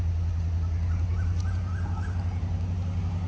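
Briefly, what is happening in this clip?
Diesel multiple unit's engine giving a steady low drone as the train approaches.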